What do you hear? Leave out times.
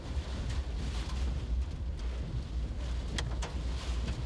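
Wind, rain and road noise heard from inside a car driving through a storm, a steady low rumble with the windshield wipers sweeping and scattered sharp ticks against the glass.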